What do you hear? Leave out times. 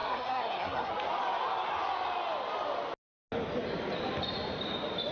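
Basketball game in a gym: a steady hubbub of crowd and player voices echoing in the hall, with a basketball bouncing on the hardwood court.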